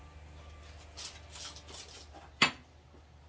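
Plastic food containers being handled at an open refrigerator, with one sharp knock a little past halfway and a softer one near the end, over a steady low hum.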